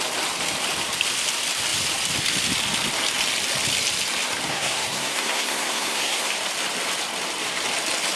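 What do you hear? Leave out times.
Heavy monsoon rain falling steadily and loudly, with runoff pouring off the edge of a patio roof.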